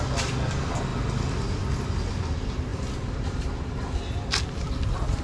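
Steady low rumble of outdoor background noise, with a single sharp click about four and a half seconds in.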